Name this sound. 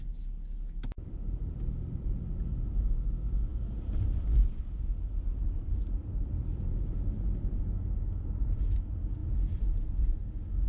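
car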